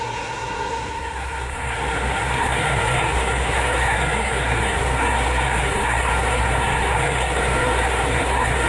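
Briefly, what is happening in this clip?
Diesel engines of a JR Shikoku 2000 series tilting railcar idling while the train stands still.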